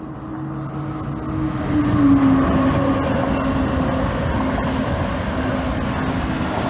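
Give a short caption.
TGV Atlantique high-speed trainset passing at speed.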